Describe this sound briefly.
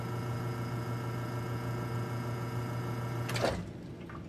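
Rocket R58 espresso machine's rotary pump running at a steady hum as an espresso shot is pulled.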